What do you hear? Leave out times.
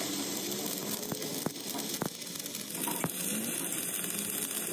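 Stick (arc) welding on a steel excavator bucket: the arc gives a steady spattery crackle and sizzle.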